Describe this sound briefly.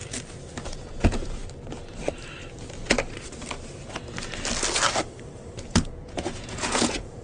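Trading-card pack wrappers being torn open and crinkled, in irregular rustling bursts with a few light knocks as cards are handled.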